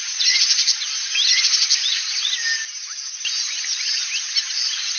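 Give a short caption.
Many birds chirping in a dense, overlapping chorus of short, quick high notes.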